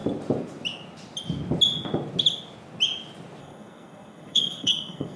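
Dry-erase marker squeaking on a whiteboard as an equation is written: a string of short, high squeaks with a lull midway.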